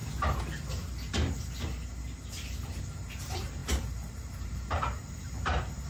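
Cat eating wet food from a ceramic bowl: irregular small wet clicks and knocks as it laps and chews, about six in all, the loudest about three-quarters of the way through.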